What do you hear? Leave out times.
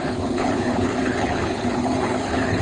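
Electric drum concrete mixer running steadily, its motor humming while the drum churns a wet cement mix, with scattered light knocks and scraping.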